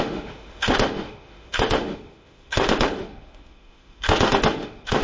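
Surefire MGX open-bolt light machine gun firing six short bursts of automatic fire, two to five shots each, about a second apart, each burst trailing off in echo. The last bursts are the longest.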